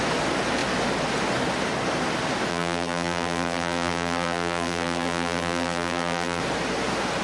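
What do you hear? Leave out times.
Steady rush of running water and machinery from a fish-processing line: conveyors running while water flows through the fish chutes, an even noise with no distinct strokes or rhythm.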